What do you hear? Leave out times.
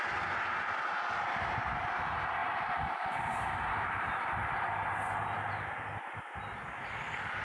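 Road traffic.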